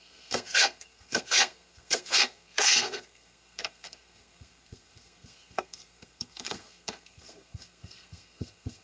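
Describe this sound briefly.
Kitchen knife chopping squid into strips on a plastic cutting board.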